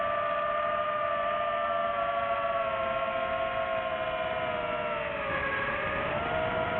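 DJI FPV drone's motors and propellers whining steadily in flight, several tones at once. The pitch dips about five and a half seconds in as the motors slow, then climbs back.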